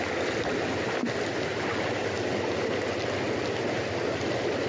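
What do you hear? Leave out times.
Fast-flowing stream rushing steadily.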